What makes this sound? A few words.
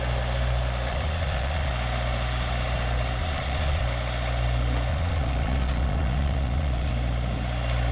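skid steer engine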